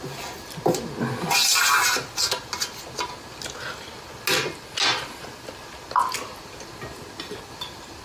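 Metal fork scraping and clinking on a large empty metal tray: a scrape about one and a half seconds in, then three sharp clinks.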